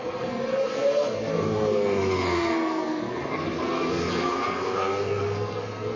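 Race car engine running loud, its pitch falling over a couple of seconds, then climbing again as it revs back up.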